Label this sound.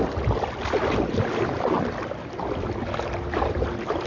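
wading footsteps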